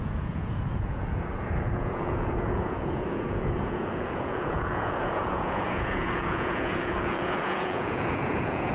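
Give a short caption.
Jet airliner on approach: a steady rush of turbofan engine noise.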